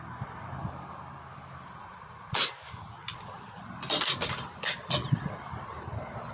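A single shot from a Reximex Throne Gen-2 .177 PCP air rifle about two and a half seconds in, followed a second and a half later by a quick run of smaller clicks and knocks.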